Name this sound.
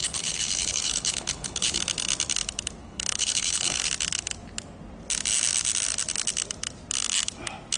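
fishing reel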